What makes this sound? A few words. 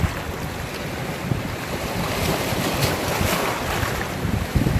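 waves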